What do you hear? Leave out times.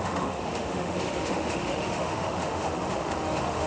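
Kubota DC93 rice combine harvester running while it cuts standing rice: a steady diesel engine drone under a fast, dense mechanical clatter from the working header.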